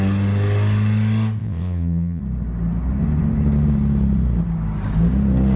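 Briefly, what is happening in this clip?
Mazda Miata four-cylinder engine running through a 2.5-inch straight-pipe exhaust with no muffler, very loud inside the cabin while driving.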